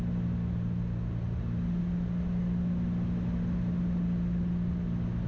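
Cessna 310's twin piston engines droning steadily in the cockpit during the landing approach.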